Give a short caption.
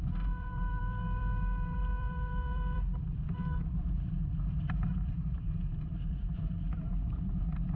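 Volkswagen Golf Mk2 driving over a rough off-road track: a heavy, steady low rumble of engine and running gear, with scattered short knocks.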